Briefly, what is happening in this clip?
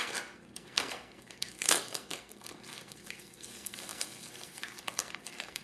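Plastic vacuum-seal wrapping of a slab of bacon being slit with a knife, peeled off and crumpled: irregular crinkling and rustling with sharp crackles.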